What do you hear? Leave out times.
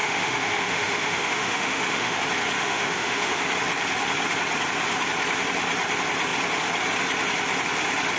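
Band sawmill and its diesel drive engine running steadily at constant speed with no cut under way, a loud even mechanical drone.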